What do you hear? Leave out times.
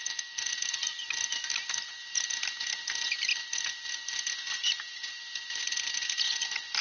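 Coconut being grated by hand on a kudkuran, a bench-mounted serrated metal scraper.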